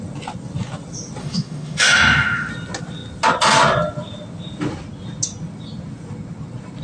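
Metal cooking utensils clanking against the frying pan and the stainless wire rack: one sharp clatter about two seconds in, then two more clanks close together a second and a half later, with a few lighter ticks.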